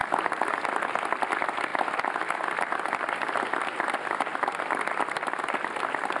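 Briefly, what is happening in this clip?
A large audience applauding: many hands clapping, breaking out at once and holding steady.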